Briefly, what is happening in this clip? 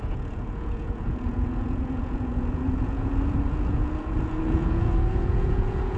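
Vehicle engine under way with heavy wind and road rush. Its pitch climbs slowly as it pulls, eases down.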